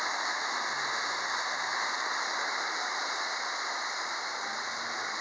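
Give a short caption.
High-pressure water jet from a Tsurumi HPJ-40BHPC2 high-pressure washer lance blasting a concrete surface, a steady, unbroken spray hiss, cutting away the laitance layer.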